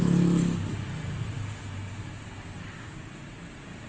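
A motor engine, loudest in the first second, then fading into a steady low hum.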